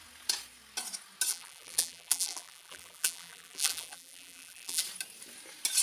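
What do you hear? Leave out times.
A spatula stirring and scraping chopped potatoes and eggplant through masala in a metal kadhai.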